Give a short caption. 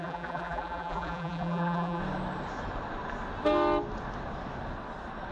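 Steady road and engine noise of traffic.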